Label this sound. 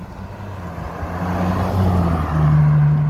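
car engine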